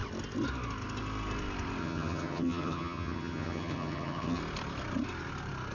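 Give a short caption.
Kawasaki dirt bike engine under way.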